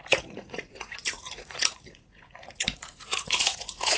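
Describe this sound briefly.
Close-miked chewing and crunching of crisp thin-crust Domino's pizza, in many quick irregular crunches.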